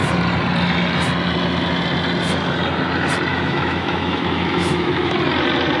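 An engine running steadily at a constant speed, its pitch dropping slightly near the end.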